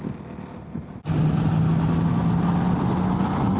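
Motorcycle riding on the road, with quieter engine and wind noise for about the first second. Then an abrupt jump to a louder, steady engine note with a faint whine rising slowly as the bike accelerates to overtake a car.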